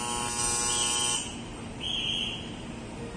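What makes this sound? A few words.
platform buzzer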